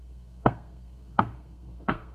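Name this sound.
knock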